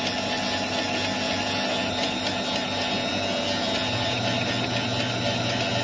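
Bench end mill sharpener's motor running steadily, its grinding wheel cutting an end mill that is being turned by hand in the collet holder in the second grinding port. The grinding continues until the sound dies away, which marks the angle as fully ground.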